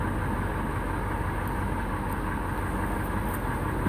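Steady low rumble of an idling engine, with a few faint ticks over it.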